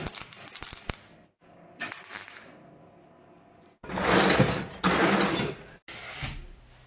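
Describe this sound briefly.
Car body repair sounds in short clips cut together: knocks and handling of body panels.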